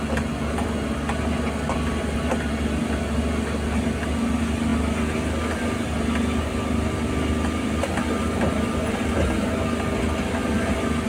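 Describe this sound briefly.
Vehicle engine running steadily at low speed, heard from inside the cabin, with scattered knocks and rattles as the vehicle jolts over a rutted, steep dirt track.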